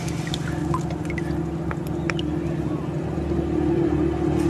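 Water running steadily out of a pipe into a shallow pool, a continuous hum with a low tone in it, and small splashes and drips as a hand gropes in the water for snails.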